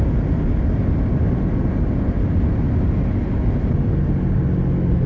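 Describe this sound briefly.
Yamaha YZF-R3's parallel-twin engine through an Akrapovic carbon slip-on exhaust, running at a steady cruise with heavy wind rumble on the microphone.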